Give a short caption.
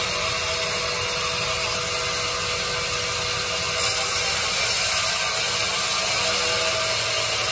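Horizontal bandsaw mill running and sawing lengthwise through a log, a steady mechanical whir with a high hiss.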